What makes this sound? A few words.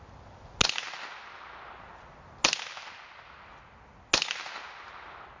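rifle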